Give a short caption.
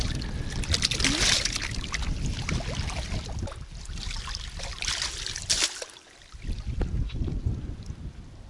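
A landing net is swept through shallow, muddy water and lifted out, giving repeated splashes with water trickling and dripping from the mesh. Wind rumbles on the microphone underneath.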